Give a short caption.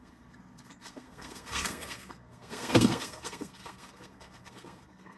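Heavy vinyl soft top rustling and sliding as it is shifted across a sewing machine table.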